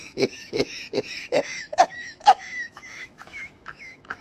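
A man laughing hard in short breathy bursts, about two or three a second, the bursts growing weaker after about three seconds.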